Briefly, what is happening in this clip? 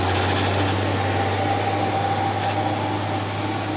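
Road traffic on a hill climb: a heavy truck's diesel engine drones steadily as it climbs away, fading slowly, while a car passes close by.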